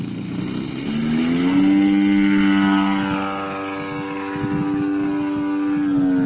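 DLE-55 single-cylinder two-stroke petrol engine of a Sebart Su-29 radio-controlled aerobatic plane running at full throttle on the takeoff roll and climb-out. The pitch rises about half a second in, the sound is loudest about one and a half seconds in, then it runs steady and drops slightly in pitch near the end.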